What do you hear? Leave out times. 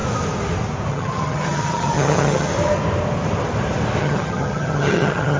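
Electric reach truck's motor whine over a steady low hum as it handles a hanging forklift mast.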